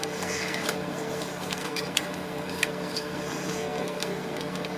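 A wired mouse's cable being pulled and handled across a desk: faint rubbing and a few light clicks and taps over a steady low hum.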